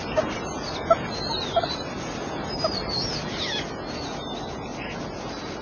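Steady outdoor background hiss with scattered short bird calls: brief chirps and a few wavering high whistles.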